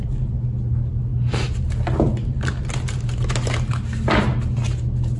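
Tarot cards being handled: soft rustling and sliding, with one sharp tap about four seconds in, over a steady low hum.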